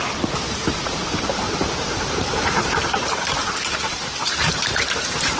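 Footsteps of hikers and a dog on a forest trail and wooden boardwalk planks: soft scuffs and light knocks, more frequent in the second half, with the dog panting.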